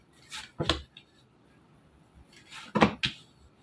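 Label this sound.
playing cards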